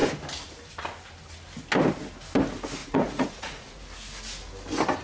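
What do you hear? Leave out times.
Irregular knocks and clatter on a car door's sheet-metal inner panel as sound-deadening mat is worked onto it, about a dozen sharp knocks with short rattles between.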